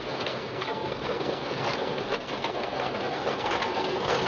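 Subaru Impreza rally car heard from inside the cabin at speed on gravel: its flat-four engine runs under load beneath a dense, steady clatter of gravel and stones thrown against the underbody and wheel arches, with many small impacts.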